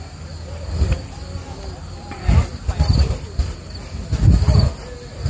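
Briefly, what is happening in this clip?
Steady high drone of insects, with several irregular muffled low rumbles and thumps.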